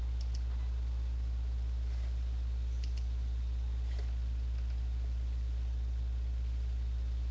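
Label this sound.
hum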